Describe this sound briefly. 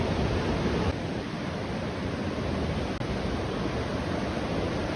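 Ocean surf breaking along a beach under stormy wind, a steady rushing wash of noise heard from high above the shore.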